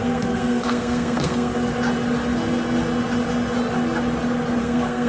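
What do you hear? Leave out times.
A wooden spoon scraping and knocking in a cast iron skillet as cooked rice is stirred into simmering tomato sauce: scattered soft ticks and scrapes.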